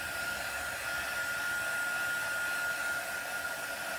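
Stampin' Up! embossing heat tool blowing steadily, a hiss with a constant high whine over it, as it melts white embossing powder on cardstock.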